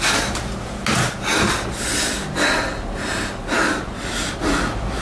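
A man breathing in short, noisy gasps and sniffs, about one every half second, his hands pressed over his nose and mouth.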